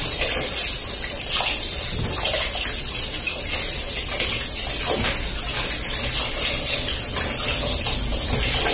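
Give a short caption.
Kitchen tap running, water splashing into a bucket as vegetables are rinsed by hand under it. A few knocks and scrapes come first.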